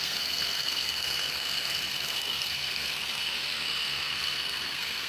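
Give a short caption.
Small electric DC motor with a fan propeller running, turning toy wheels through a homemade universal-joint drive shaft.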